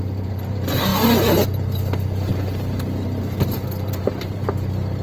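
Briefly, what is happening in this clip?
Steel motorboat's engine running steadily under way, a constant low drone heard from the helm.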